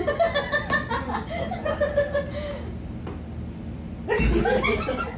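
People chuckling and laughing among themselves, with bits of talk; a short lull a little past halfway, then laughter and voices pick up again.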